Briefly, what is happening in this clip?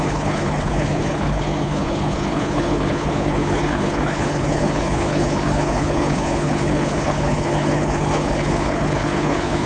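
Outboard motor on a small boat running steadily at cruising speed, an even drone that holds the same pitch throughout.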